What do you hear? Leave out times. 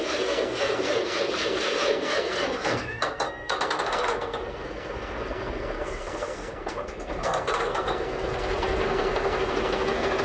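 Antique Murphy diesel engine cranking and firing on starting fluid with a rapid rasping beat.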